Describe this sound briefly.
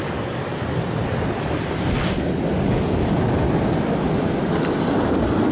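Rough storm surf breaking and washing over shoreline rocks, with strong wind buffeting the microphone.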